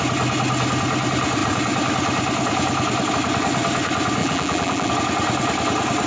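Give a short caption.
A small engine running steadily at idle, with a fast, even pulse.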